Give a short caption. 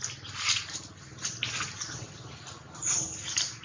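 Baby long-tailed macaque crying in a rapid string of short, high-pitched squeals as an adult macaque grabs it by the tail and handles it roughly.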